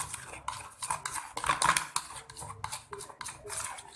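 Metal spoon stirring rice flour into water in a plastic container, scraping and tapping against the sides in quick, irregular strokes as the flour is mixed smooth so it won't clump.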